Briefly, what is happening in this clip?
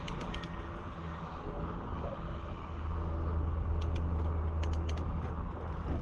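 Wind and road noise from a moving bicycle.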